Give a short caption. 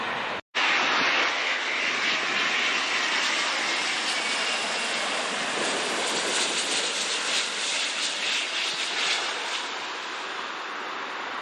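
Jet airliner engine noise.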